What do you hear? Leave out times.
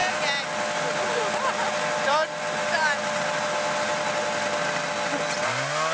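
Vintage two-stroke snowmobile engine running as the machine rides closer, growing steadily louder.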